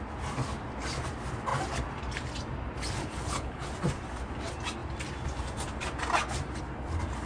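A cloth in a rubber-gloved hand wiping the inside of a front-loading washing machine's steel drum: irregular rubbing and scuffing, with a couple of short squeaks.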